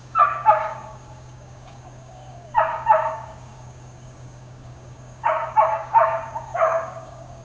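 Dog barking in short bouts: two barks, two more about two seconds later, then a quicker run of four.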